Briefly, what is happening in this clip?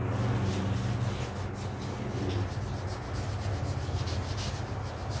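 Paper towel rubbing and wiping along the edge of an epoxy resin panel in a run of short scratchy strokes, over a steady low hum.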